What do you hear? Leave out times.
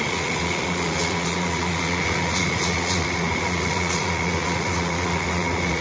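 Steady mechanical hum with a constant higher whine over it, like machinery running in an enclosed hall, with a few faint clicks scattered through it.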